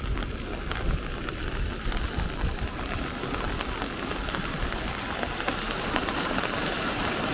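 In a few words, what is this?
rain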